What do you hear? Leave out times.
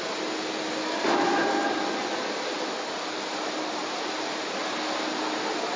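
Steady rushing noise of splashing water and a distant crowd echoing in an indoor swimming pool hall.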